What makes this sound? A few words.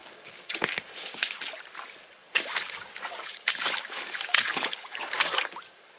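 footsteps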